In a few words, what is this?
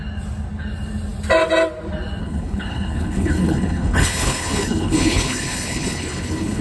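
train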